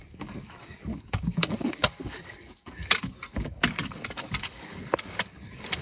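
Irregular knocks, clicks and clatter of gear being handled against a boat, with some dull low thuds.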